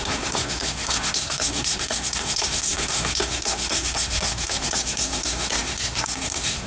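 Trigger spray bottle being pumped rapidly, a quick even series of short spray hisses as rinseless wash solution is misted onto a car door panel. The spraying stops shortly before the end.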